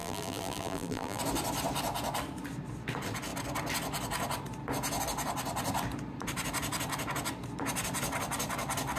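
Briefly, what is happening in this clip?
A coin scraping the coating off a scratch-off lottery ticket.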